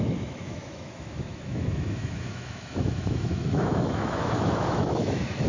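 Strong storm wind gusting and buffeting the microphone over a steady hiss of heavy rain. The gusts come in surges and grow louder and fuller about two and a half seconds in.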